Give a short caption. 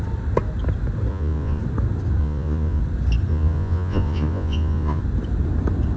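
Tennis rally on a hard court: a string of sharp pops from rackets striking the ball and the ball bouncing.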